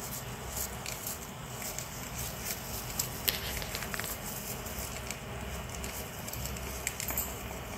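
Hamsters moving about in wood-shaving bedding: faint scattered rustles and small clicks over a low steady hum.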